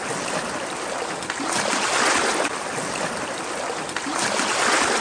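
Sea surf: waves washing onto a shore as a steady rush of water, swelling louder about one and a half seconds in and again near the end.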